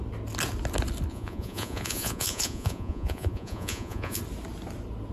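A baseball card being slid into a thin clear plastic sleeve: faint crinkling of the plastic with a few sharp ticks of handling, quieter toward the end.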